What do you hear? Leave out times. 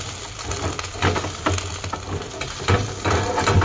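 Pancake frying in a stainless steel pan while a spatula scrapes and knocks against the pan as it is worked under the pancake to flip it.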